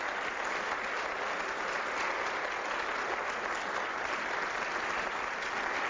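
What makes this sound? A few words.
audience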